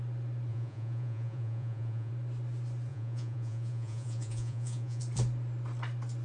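A steady low hum, with faint handling sounds of trading cards and a single short tap about five seconds in as a card is set down.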